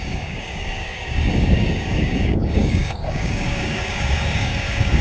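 Wind buffeting the microphone: an irregular, gusty rumble with a steady hiss above it.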